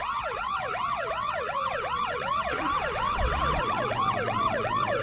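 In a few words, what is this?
siren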